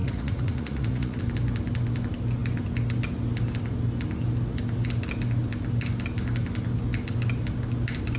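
Fire TV remote buttons clicking again and again as the navigation ring and select button are pressed to pick letters on the on-screen keyboard, at an uneven pace, over a low steady hum.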